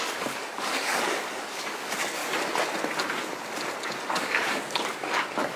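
Footsteps of people walking over rough, weedy ground, in irregular crunching steps.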